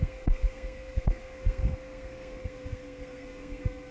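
Dull low thumps at uneven intervals over a steady electrical hum, with two sharper knocks about half a second and just over a second in.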